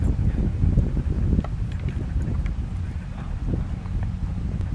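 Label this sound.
microphone rumble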